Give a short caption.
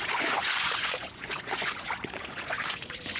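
Wet mud and muddy water sloshing and squelching in uneven bursts as gloved hands and a bowl scoop through shallow mud.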